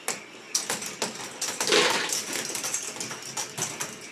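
K'nex ball machine running: plastic balls clicking and clattering along the plastic tracks and rods in many small, irregular ticks, with a louder rattling rush about two seconds in.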